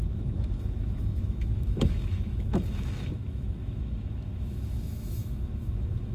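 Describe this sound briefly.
Steady low rumble of a car driving on wet streets, heard from inside the cabin.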